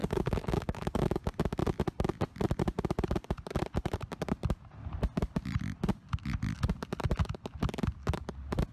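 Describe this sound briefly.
Professional aerial fireworks display.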